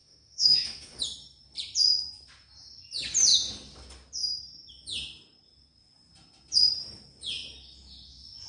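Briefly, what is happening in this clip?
Caged blackthroats (black-throated canaries) chirping.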